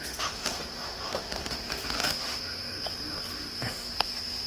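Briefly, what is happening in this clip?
Cloth rustling, with light clicks and knocks, as a belt is wrapped and fitted around a person's waist. A faint, steady high-pitched whine runs underneath.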